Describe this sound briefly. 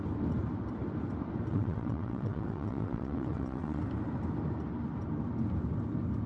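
Steady rumble of a moving car heard from inside the cabin: tyres rolling on the pavement with the engine running.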